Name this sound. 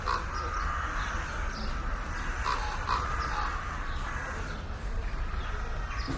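sand cat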